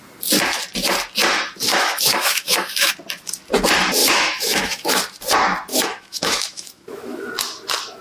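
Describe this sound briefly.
Knife cutting through a frozen block of ice cream on parchment paper.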